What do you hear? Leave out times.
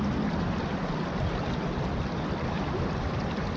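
Shallow creek water running over stones: a steady rush with no breaks.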